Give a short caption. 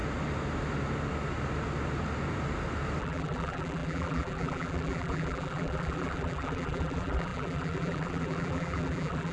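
Airbus A320 cabin noise in flight: a steady, deep jet-engine drone under an even rush of air.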